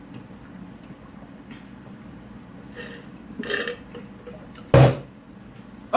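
A woman burps once, short and loud, about four and a half seconds in, after sipping a drink through a straw. A couple of softer sounds come a second or two before it.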